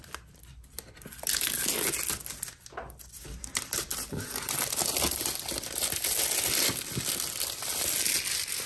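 Clear plastic shrink-wrap being torn and peeled off a cardboard box, crinkling and crackling continuously from about one and a half seconds in until just before the end.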